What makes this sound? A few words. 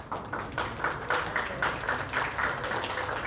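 applause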